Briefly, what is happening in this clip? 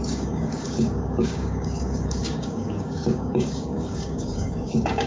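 Wooden rolling pin rolling out a sheet of dough on a silicone baking mat.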